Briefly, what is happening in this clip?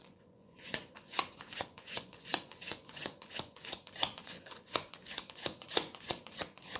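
A deck of tarot cards being shuffled by hand.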